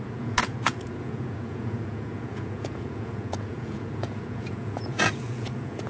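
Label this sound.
door hinge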